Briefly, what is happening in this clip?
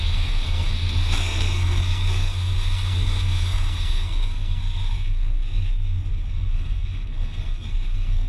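Car engine and tyre noise heard from inside the cabin.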